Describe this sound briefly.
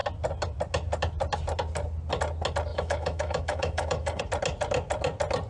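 Ratchet wrench clicking in quick, regular runs on an 8 mm fitting at a motorcycle's rear brake caliper, as the brake is being bled.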